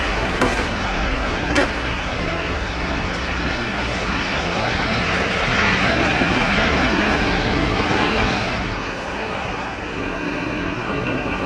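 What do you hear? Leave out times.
Jet airliner passing.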